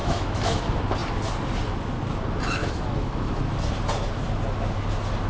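A steady low rumble with a few light clicks and knocks, and a brief high tone a little before the middle.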